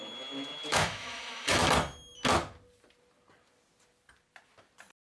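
Silverline cordless impact driver driving a screw through a metal wall bracket into a plugged tile wall. Its motor whines steadily, then it hammers in a few sharp bursts, about a second in and again around two seconds, as the screw tightens down. A few faint clicks follow.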